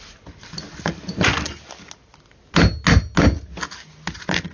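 Sharp knocks as a ball bearing is seated into the plastic hub of a Bugaboo Cameleon stroller front wheel. A run of four knocks about a third of a second apart comes a little past the middle, then another one or two near the end, after some quieter scraping.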